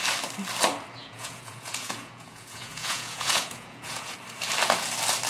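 Plastic bubble wrap rustling and crinkling in the hands as it is pulled out and unwrapped, in irregular bursts.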